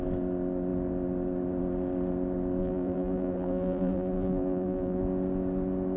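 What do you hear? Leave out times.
Kawasaki Ninja ZX-6R's inline-four engine running through an Akrapovic exhaust at fairly steady revs while riding, its note slowly climbing.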